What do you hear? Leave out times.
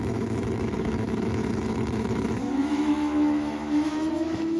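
Two drag-racing motorcycles held at steady high revs on the starting line.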